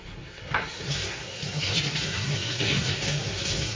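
Kitchen tap running into a sink: a steady rush of water that starts about half a second in, just after a click.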